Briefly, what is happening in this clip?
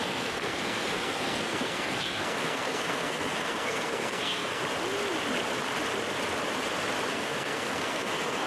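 Stream water rushing steadily over rocks.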